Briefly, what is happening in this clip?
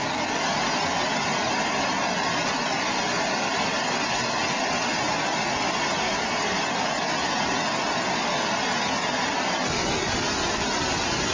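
Water pouring over a dam spillway and crashing onto rocks, a steady even rush.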